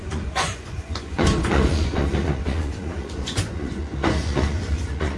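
Joban Line electric commuter train heard from inside the car: a steady low rumble of wheels on rail, with irregular clacks over the rail joints. It gets louder about one and a half seconds in. The train is running under a speed restriction for strong wind.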